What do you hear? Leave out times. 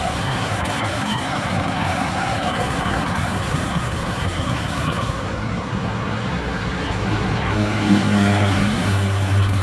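Street traffic.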